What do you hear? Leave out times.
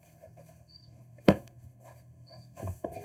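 Hands kneading dough on an aluminium tray.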